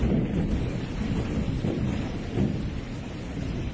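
Windstorm gusts buffeting the microphone in a steady low rumble, with wind-driven rain.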